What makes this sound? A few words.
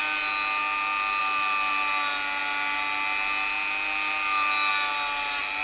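rotary tool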